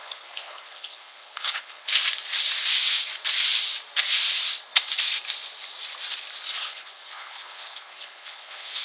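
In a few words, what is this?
water tap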